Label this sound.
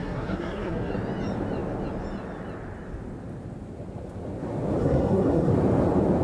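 ocean waves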